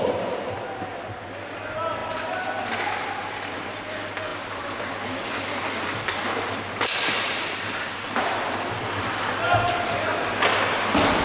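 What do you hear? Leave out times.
Ice hockey play on an indoor rink: skates scraping the ice, with many sharp knocks and thuds of sticks, puck and boards scattered throughout.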